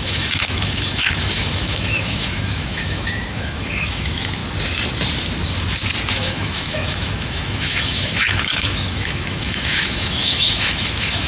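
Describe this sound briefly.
Small birds chirping in short, scattered calls, with a few sharp knocks and scrapes from a hand trowel digging into clay soil.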